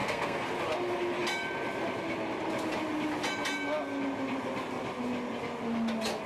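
Munich M-type tram running, heard from inside near the driver's cab: steady running noise of the wheels on the rails under a low motor whine that falls steadily in pitch as the tram slows. The tram's bell rings briefly twice, about two seconds apart, and there is a sharp click near the end.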